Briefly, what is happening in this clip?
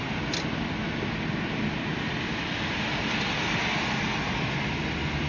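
Steady road noise heard from inside a moving vehicle: tyre and engine rumble with wind rush.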